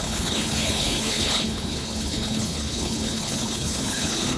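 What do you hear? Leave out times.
Wide-belt sanding machine running with a steady drone and hiss as a wooden panel feeds through on its conveyor belt.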